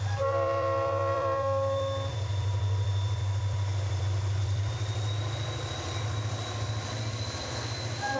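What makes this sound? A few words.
diesel locomotive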